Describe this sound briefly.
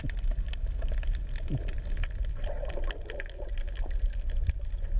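Underwater sound of a reef picked up through a camera housing: a steady, muffled water rumble with many short crackles and clicks scattered through it.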